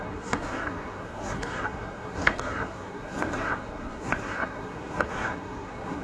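Kitchen knife slicing through a tomato, the blade clicking against the cutting board with each cut, about a dozen short taps at an uneven pace.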